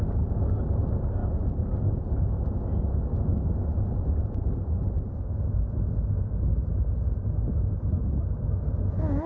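Steady low rumble of a safari truck driving, with wind buffeting the microphone. It cuts off suddenly just before the end.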